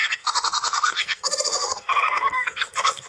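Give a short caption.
A high-pitched voice laughing in fast ha-ha-ha pulses, in several long bouts with short breaks between them. It is a put-on, deliberately annoying laugh, the punchline of an "annoying laughing guy" knock-knock joke.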